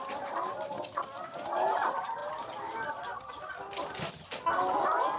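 A house of caged laying hens clucking, many short calls overlapping, with a few sharp clicks about three and a half seconds in.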